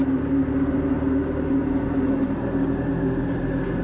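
A steady mechanical hum with several even tones, and a few faint ticks over it.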